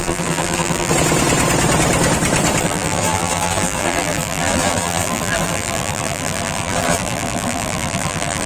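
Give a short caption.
Small engines of homemade mini tractors running with a fast, steady chugging.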